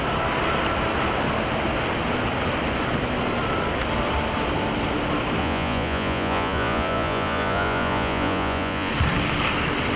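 Broken ice and slush shifting on tidal water: a steady fizzing hiss with faint short high notes scattered through it, and a single soft knock about nine seconds in.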